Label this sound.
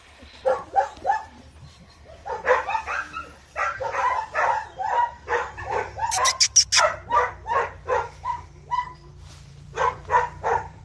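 dog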